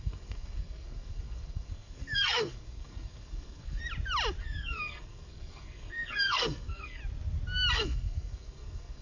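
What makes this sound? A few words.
elk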